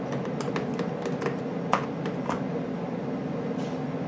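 Scattered light clicks and ticks of a small precision screwdriver working screws out of a plastic laptop bottom case, with a couple of sharper clicks about two seconds in.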